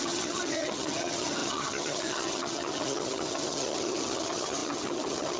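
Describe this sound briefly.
A 15-inch gauge steam locomotive departing, hissing steam.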